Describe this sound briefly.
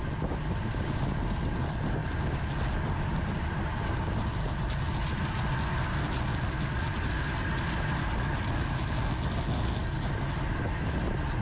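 Steady rush of wind and road noise picked up by a bicycle-mounted GoPro riding at race speed.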